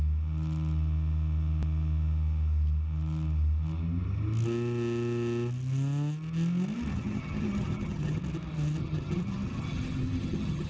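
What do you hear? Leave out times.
Onboard sound of a Honda Civic rally car driven flat out on a stage.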